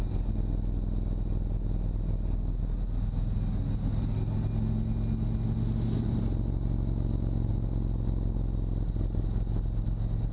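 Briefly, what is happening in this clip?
Harley-Davidson Road Glide Ultra's V-twin engine running steadily under way, picked up by a camera mounted on the bike.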